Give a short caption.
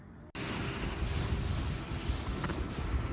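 Wind buffeting the microphone with a boat's motor running underneath as the boat moves at speed.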